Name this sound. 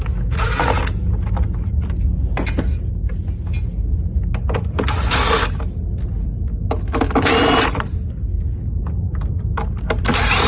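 cordless drill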